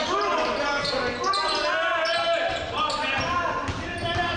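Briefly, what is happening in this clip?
Live basketball game sound: a basketball being dribbled on a hardwood gym floor, with indistinct voices of players and spectators echoing in the gym.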